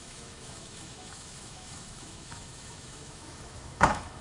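Vermicelli, peas and raisins sizzling as they toast in oil in a frying pan on a gas hob, turned with a spatula. A brief loud sound comes about four seconds in.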